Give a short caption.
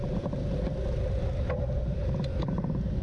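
Wind rushing over the microphone of a camera riding along on a moving bicycle: a loud, steady rumble.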